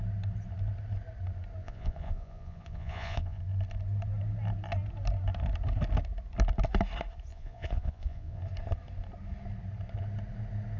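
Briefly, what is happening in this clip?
Wind buffeting the microphone of a camera on a tandem paraglider in flight.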